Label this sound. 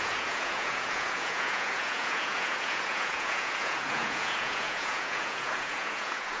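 applause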